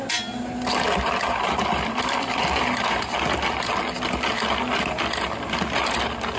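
Ice clinking and rattling in a plastic cup as an iced drink is stirred with a straw through its domed lid: a quick, irregular run of clicks starting about half a second in, over a steady low hum.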